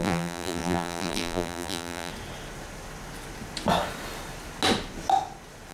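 Plastic cap of an olive-oil bottle being pried and pulled open by hand: a few scattered clicks, then two sharp plastic snaps about half a second apart.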